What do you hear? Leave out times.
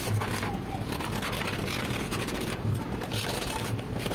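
Scissors cutting notebook paper: a run of quiet, irregular snips.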